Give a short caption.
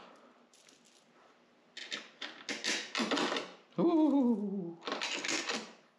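Metal bolts and nuts clinking and rattling in the hand in clusters of sharp clicks while a bracket is set in place over drilled holes.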